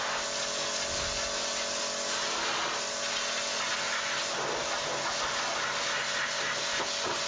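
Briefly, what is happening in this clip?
Pressure washer (jet wash) running steadily, its motor and pump humming under the hiss of the water jet blasting grime off a stainless steel shower box.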